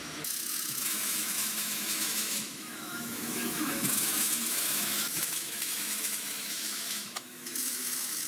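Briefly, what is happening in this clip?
Bench drill press running, a steady hum under an even mechanical whirr.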